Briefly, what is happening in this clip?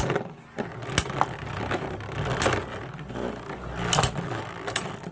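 Two Beyblade Burst spinning tops, Revive Phoenix and Spriggan Requiem, whirring and scraping as they circle a plastic stadium floor, with repeated sharp clacks as they strike each other.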